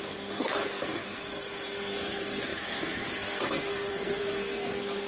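Two sharp metal clanks, three seconds apart, as scrap tins and cans are dropped into the steel chamber of a hydraulic scrap baling press, over a steady machine hum.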